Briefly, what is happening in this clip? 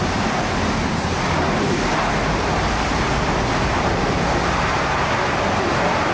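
Steady, loud rushing hiss of car-wash spray equipment, unbroken throughout.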